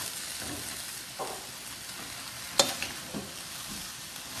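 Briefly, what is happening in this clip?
Chayote tops and sliced beef sizzling in a stainless steel wok while a metal spatula stirs and tosses them.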